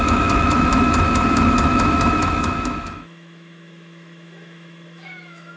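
VEVOR diesel air heater running: a steady fan whine over a low rumble, with a rapid even ticking about six times a second, cut off abruptly about three seconds in. Then a quiet low hum with a faint cat meow near the end.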